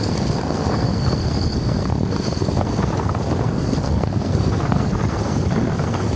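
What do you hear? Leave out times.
Wind rushing over the microphone with a vehicle's engine running underneath, on a ride along a paved road.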